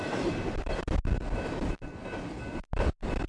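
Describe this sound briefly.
A train rolling steadily past, its cars and wheels running over the rails, with wind buffeting the microphone.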